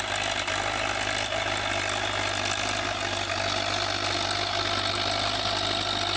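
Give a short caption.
Belarus tractor's diesel engine running steadily under load while pulling a disc harrow, growing gradually louder as it approaches.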